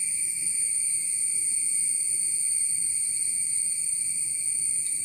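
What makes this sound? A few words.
insects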